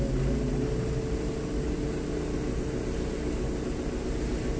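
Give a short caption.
A crane's engine and hydraulics running steadily under load as it lifts a large steel structure, their hum stepping to a new pitch a couple of times.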